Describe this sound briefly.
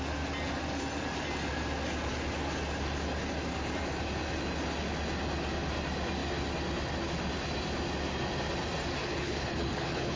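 Approaching CSX freight train led by EMD GP40-2 diesel locomotives, engines running, sounds its horn in two long blasts.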